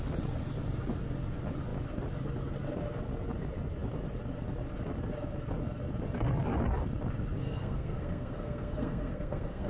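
Royal Enfield Meteor 350 motorcycle riding at steady speed, its engine and the rush of wind and road making a continuous low rumble. About six seconds in, two brief loud thumps come close together.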